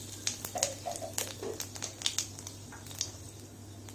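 Cumin seeds and dried red chilli spluttering in hot mustard oil in a steel kadai: scattered sharp crackles and pops, thick for the first two seconds or so and thinning out towards the end.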